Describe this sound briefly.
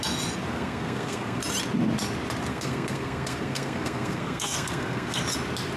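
Metal spatulas clinking and scraping on a steel flat-top griddle, striking in irregular sharp clicks as pancakes are turned and chopped into pieces, over a steady hiss of oil frying.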